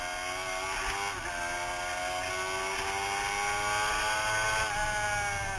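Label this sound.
motorcycle engine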